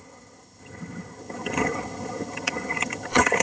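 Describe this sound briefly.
Footsteps crunching and brushing through snowy brush.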